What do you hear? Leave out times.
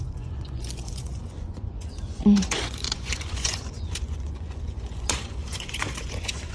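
Grapevine leaves and bunches of grapes rustling and crackling as they are handled and picked by hand.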